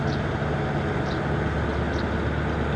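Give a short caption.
Kubota M6040SU tractor's diesel engine running under load as it drags a rotary tiller through flooded paddy mud.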